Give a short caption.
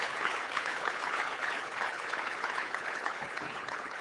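Audience applause.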